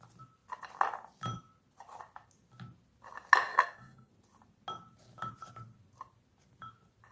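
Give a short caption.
Baked date-filled biscuits being handled and set into a glass bowl and onto a china plate: a run of light, irregular knocks and clinks against glass and china.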